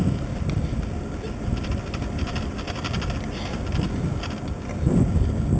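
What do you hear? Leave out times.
Wind buffeting the microphone of a handlebar-mounted camera, with tyre and road rumble from a road bike riding in a pack of cyclists.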